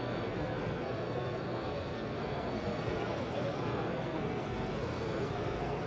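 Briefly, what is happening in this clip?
Steady background din of a busy indoor exhibition hall, an even noisy rumble with no distinct events, and a faint high thin tone held in the first part.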